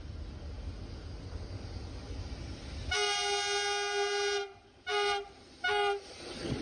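Diesel locomotive's air horn sounding one long blast of about a second and a half, then two short blasts, over a low rumble. The approaching train's rumble swells near the end.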